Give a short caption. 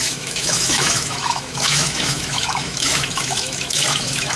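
Tap water running into a stainless steel sink as dishes are washed, splashing over a pot and mugs.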